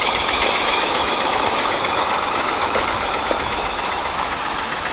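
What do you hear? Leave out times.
Recorded diesel engine sound of a Gauge 1 Class 03 shunter model, played by its DigiSound sound card through the locomotive's small onboard speaker. It runs steadily with a thin, pulsing engine beat that has little bass, and fades gradually as the locomotive moves away.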